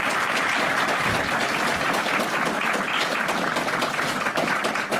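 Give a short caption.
Audience applauding.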